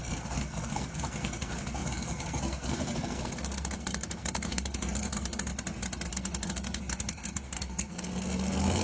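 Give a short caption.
Drag race car engines.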